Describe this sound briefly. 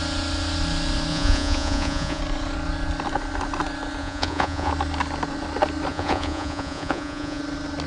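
Steady electric whine and hum from a powered-up Arrma Typhon RC buggy sitting still, not being driven. Wind rumbles on the microphone.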